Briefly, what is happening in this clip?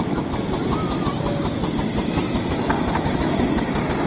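A 1937 G&S 10¼-inch gauge 4-4-2 steam locomotive working toward the camera with its passenger train, its exhaust beating steadily over the rumble of wheels on the rails.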